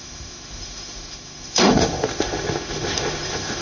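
Compound bow shot at a warthog: two sharp cracks about a quarter second apart, the string's release and the arrow striking the animal's shoulder, followed by the warthog scrambling off through loose dirt.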